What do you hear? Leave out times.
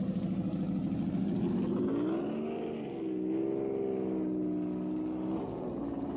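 Classic rally car engines running in a pre-grid paddock: a steady idle.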